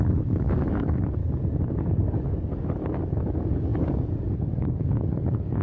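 Strong wind buffeting the microphone of a camera moving along on a vehicle: a dense, loud, gusty low rumble.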